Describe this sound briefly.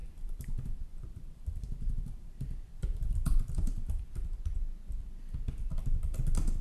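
Typing on a computer keyboard: a quick, irregular run of keystroke clicks with dull thuds under them.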